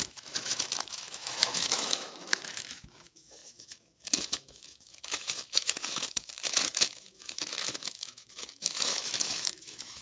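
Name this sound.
book pages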